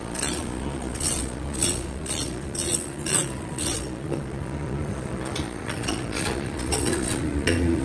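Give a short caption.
Hand wrench working small suspension bolts loose under a car, metal on metal. Scattered clicks and knocks come first.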